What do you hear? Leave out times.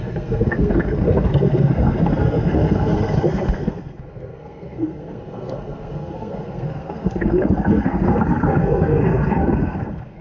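Scuba regulator breathing heard underwater.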